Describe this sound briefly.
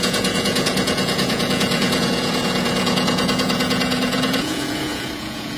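Wood lathe running while a gouge cuts a spinning dyed wooden blank: a steady machine hum with the hiss of shavings peeling off.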